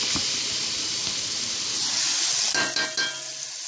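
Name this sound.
frying food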